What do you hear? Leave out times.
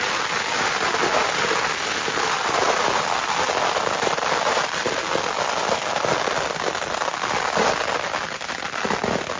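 A long string of firecrackers going off in a continuous rapid crackle of pops, holding at a steady level.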